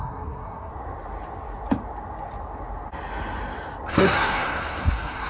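A woman's long breathy sigh about three and a half seconds in, starting with a short voiced sound and trailing off over about a second and a half. Before it, faint room tone with one small click about one and a half seconds in.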